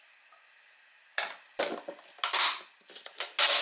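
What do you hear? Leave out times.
Glass kitchen clatter: ice cubes clinking and knocking into a glass mason jar, with the jar and its lid knocking on the counter.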